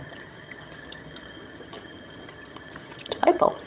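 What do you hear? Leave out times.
A person eating toasted, salted pumpkin seeds (pepitas).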